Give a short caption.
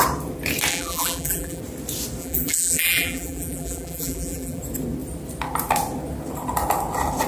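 Slime being pressed, peeled out of its plastic tub and stretched by hand: scattered sticky pops and clicks.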